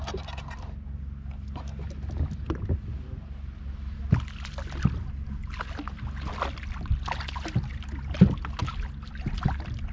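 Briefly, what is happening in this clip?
A hooked snapper thrashing and splashing at the water's surface as it is reeled in.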